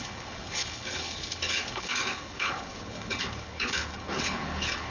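Knife blade scraping fried curry leaves across a hot iron dosa griddle in a series of short, uneven scrapes, with a light sizzle from the hot surface.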